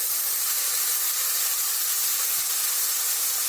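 Onion, garlic and spice sauce base with vinegar sizzling in hot oil in a pot as it is stirred: a steady hiss.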